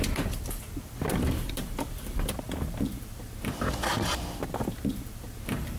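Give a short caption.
Stainless-steel French-door refrigerator door pulled open with knocks and a rattle, small clicks and rustling as something is taken from a shelf inside.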